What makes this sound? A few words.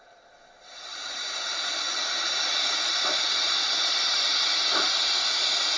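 model locomotive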